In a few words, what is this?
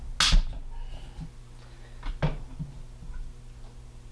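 tripod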